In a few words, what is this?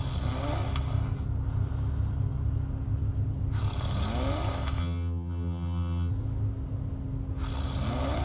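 snoring person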